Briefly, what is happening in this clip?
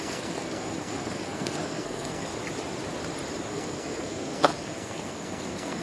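Steady rush of flowing river water.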